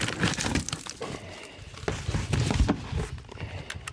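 Plastic wrapping and cardboard packaging rustling and crinkling as they are handled, with a few knocks against the box.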